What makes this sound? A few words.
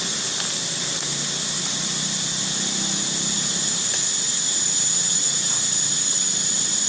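insects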